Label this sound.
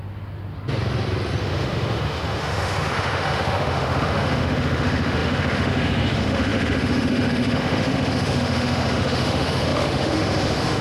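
rooster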